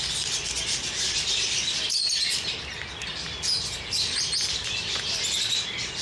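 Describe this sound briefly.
Small birds chirping and twittering in quick high notes throughout.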